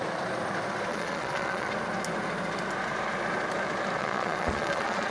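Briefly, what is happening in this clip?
Steady engine drone.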